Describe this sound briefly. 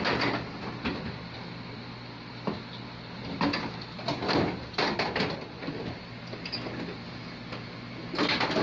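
Carrom Superstick dome hockey table in play: bursts of hard plastic clacking and rattling as the control rods are worked and the players hit the puck, in several flurries with short lulls between them.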